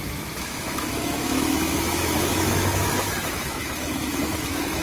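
A motor vehicle's engine running with a steady low drone, over a rumbling noise.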